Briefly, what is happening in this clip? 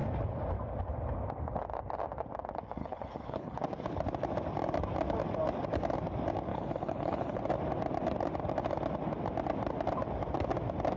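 Fireworks display: aerial shells bursting in a dense, near-continuous barrage of booms and crackles with a heavy low rumble.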